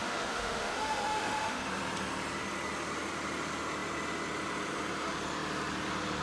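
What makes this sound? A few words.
robot vacuum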